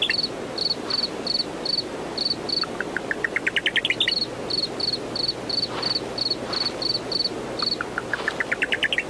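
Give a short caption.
Night insects.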